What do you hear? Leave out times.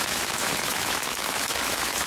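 Steady rain falling on puddles, wet grass and leaves, a dense patter of drops.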